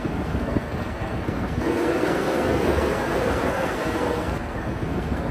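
JCB backhoe loader's diesel engine running as the machine drives and grades stone with its front bucket, with wind buffeting the microphone. The engine note swells for a couple of seconds mid-way, then settles.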